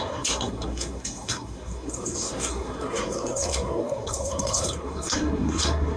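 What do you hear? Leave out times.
Fingers tearing apart cooked quail and working rice and green sambal in a stone mortar: scattered small wet squishes and sharp clicks.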